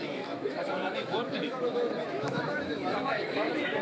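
Chatter of many men talking at once, overlapping voices with no single clear speaker.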